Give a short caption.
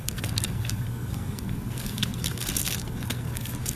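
Plastic shrink-wrap on a small fireworks box crinkling and crackling in irregular bursts as it is handled in the hand, over a steady low hum.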